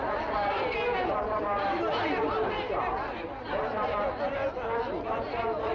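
Crowd chatter: many voices talking over one another at once, steady throughout, with no single speaker standing out.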